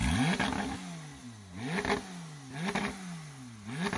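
Porsche 911 GT3 RS's naturally aspirated flat-six being blipped four times while the car stands still. Each rev shoots up sharply and falls back within about a second, and the first is the loudest.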